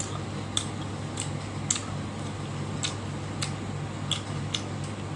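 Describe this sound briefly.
A person eating meat off the bone by hand, close to the microphone.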